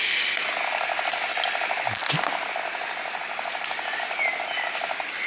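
Leaves and grass rustling and crackling as a hand pulls a leaf aside, with one louder rustle about two seconds in and scattered small clicks, over a faint steady fast ticking in the background.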